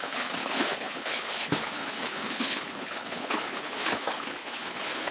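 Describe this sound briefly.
Shiny nylon snowmobile suit rustling, swishing and crinkling as it is put on and moved in, with many small crackles.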